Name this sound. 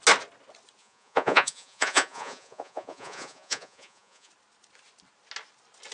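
hammer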